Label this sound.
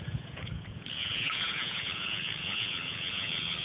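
animal chorus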